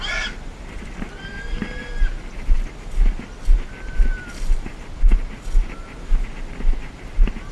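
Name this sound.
footsteps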